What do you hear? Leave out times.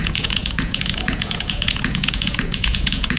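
Continuous typing on a Merisi Ottantaquattro top-mount mechanical keyboard with lubed Gateron Cream Soda switches, an aluminium plate and GMK keycaps.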